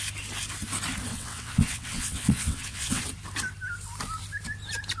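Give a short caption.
Coco coir being mixed into potting soil by a gloved hand: crumbly rustling and scraping.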